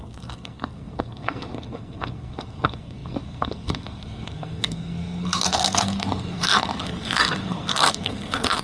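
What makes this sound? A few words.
chewing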